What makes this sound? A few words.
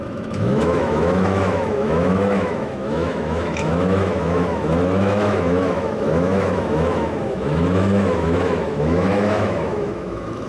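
leaf blower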